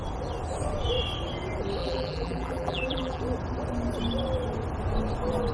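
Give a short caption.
A pigeon cooing in a long run of low, soft, repeated notes.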